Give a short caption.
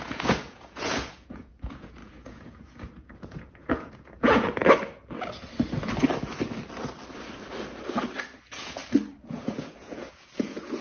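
Irregular rustling, scraping and zip-like handling noises as a pair of new boots is taken out of its packaging and tried on.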